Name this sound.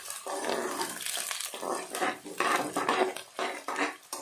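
frying onions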